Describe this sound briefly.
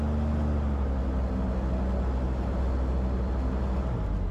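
Light aircraft's piston engine and propeller running at low taxi power, heard from inside the cockpit.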